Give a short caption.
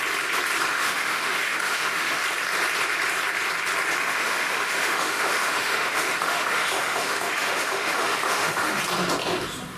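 An audience applauding steadily, with many hands clapping.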